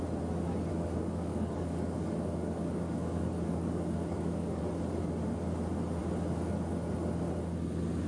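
Cabin drone of a Cessna 208B Grand Caravan in flight: its single PT6A turboprop engine and propeller run steadily as a constant low hum under rushing air noise, heard from inside the passenger cabin.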